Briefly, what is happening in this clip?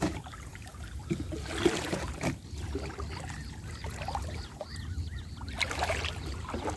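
Water sloshing and swishing around a person's legs as he wades waist-deep, in uneven surges, a few of them louder.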